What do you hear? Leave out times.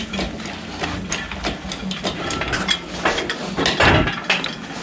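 Irregular metallic clinks, clanks and knocks of a lifting chain, steel hook and tools being handled against a tractor's cast-iron rear axle housing while it is rigged for lifting, loudest in a few clusters.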